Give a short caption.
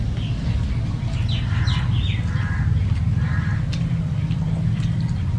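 Hand-eating sounds as two people mix and scoop rice and curry on metal plates: scattered small clicks and chewing over a steady low hum.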